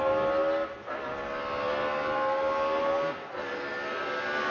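Rally car's engine running hard under acceleration, its pitch climbing through the gears, with short breaks at the upshifts about a second in and again about three and a half seconds in.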